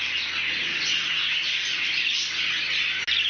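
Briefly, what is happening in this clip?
Many budgerigars chattering and chirping at once, a dense, unbroken flock chorus.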